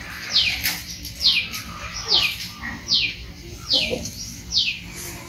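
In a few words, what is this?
bird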